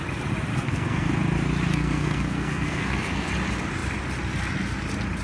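Steady street traffic noise with a vehicle engine humming, swelling a little about a second in. Faint scraping ticks of a hand shredder near the end.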